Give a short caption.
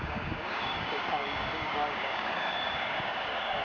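Weak AM voice on the 160-metre band coming through the speaker of a National Panasonic transistor radio converted to 160 metres, half buried in steady hiss and static, with a thin whistling tone that glides in pitch now and then.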